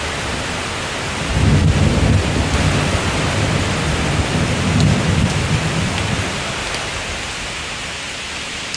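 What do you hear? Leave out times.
Steady rain hissing, with two rolls of thunder.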